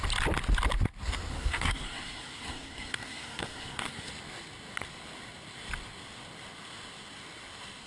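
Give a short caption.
Seawater splashing and churning against a wrist-worn GoPro's waterproof housing in the surf.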